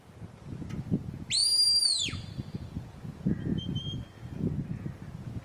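Shepherd's whistle commands to a working Border Collie herding sheep. A long whistle about a second in rises sharply, holds, then falls, and a short sharp rising whistle comes near the end, with a few faint short pips between.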